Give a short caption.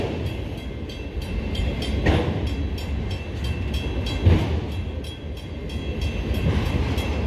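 Freight train of autorack cars rolling past very slowly: a steady low rumble of wheels on rail.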